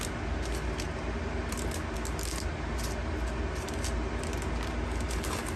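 Clear cellophane packaging bag crinkling, with small light clicks of acrylic and wood pieces, as the pieces are slid back into it. A steady low hum lies underneath.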